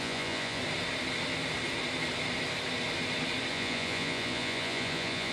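Steady static hiss from a Kenwood TM-281 VHF mobile radio's speaker.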